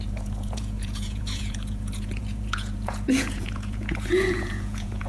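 Golden retriever puppy chewing and crunching pieces of apple: scattered small clicks and crunches, the loudest crunch about three seconds in, followed by a short pitched sound.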